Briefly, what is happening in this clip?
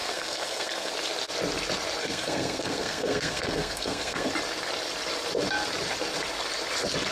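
Sliced carrots frying in oil in a large pot, with a steady sizzle. A wooden spoon stirs through them.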